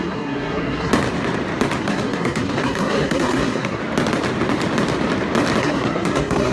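Aerial fireworks display: shells bursting in a rapid, irregular string of bangs and pops over a dense crackle, with one especially loud bang near the end.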